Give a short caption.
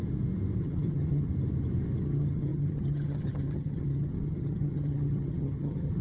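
Cabin noise of a Boeing 777 landing: a loud, steady rush of engines and airflow.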